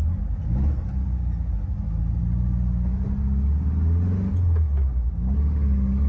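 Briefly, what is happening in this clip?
Classic VW Transporter's air-cooled flat-four engine running while the bus is driven, heard from inside the cab.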